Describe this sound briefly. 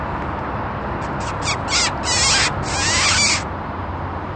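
Squeak call imitating a distressed rodent, made to lure a weasel.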